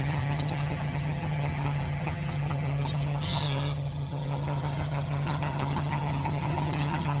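Heavy earthmoving machine's diesel engine running steadily, with scattered metallic clanks and a brief high squeal about halfway through.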